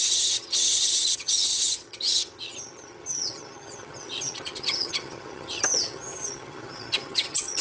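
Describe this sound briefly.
Nestling chimney swifts begging to be fed: a chorus of rapid, high, downward-sliding chittering calls.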